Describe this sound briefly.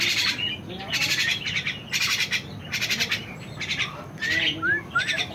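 Mynas calling: harsh, rasping squawks repeated in quick succession, with a few short whistled notes mixed in.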